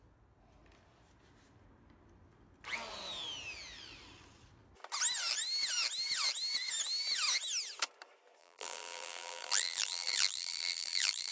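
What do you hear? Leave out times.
Handheld power tool cutting into a wooden block in several separate bursts.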